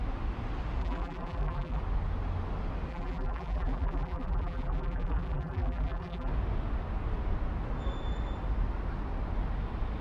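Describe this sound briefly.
City street traffic noise: a steady, continuous low rumble of passing vehicles.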